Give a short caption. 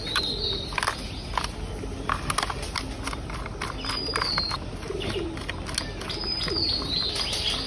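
Birds calling.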